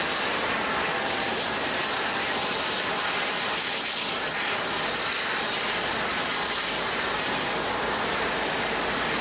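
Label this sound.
jet engine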